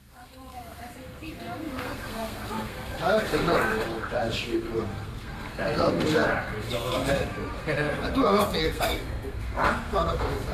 Rome, Viale di Trastevere - 'Caffe' Arabo' bar
(binaural recording)
vigorous conversations of customers and staff of a small cafe. sounds of making coffee, washing dishes, running TV, people dropping by, making quick order, having their shot of coffee, paying, thanking and leaving. all withing a split of a second.
Rome, Italy, 31 August 2014, 10:12